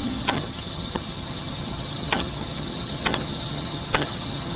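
Four sharp knocks, a second or so apart, over a steady high-pitched drone like insects and a low background rumble.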